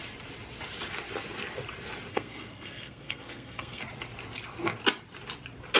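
Chewing and wet lip smacking from people eating burgers: a run of soft mouth clicks, with louder smacks about four and a half and five and a half seconds in.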